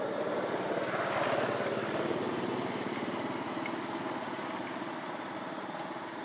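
A motor vehicle passing, its engine noise swelling to a peak about one and a half seconds in and then fading slowly, with a few faint, short, high chirps.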